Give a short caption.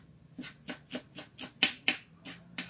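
Chef's knife chopping fresh coriander on a wooden cutting board.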